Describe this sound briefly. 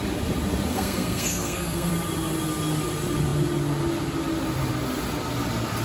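RER B MI79 electric multiple unit pulling into the platform and braking to a stop.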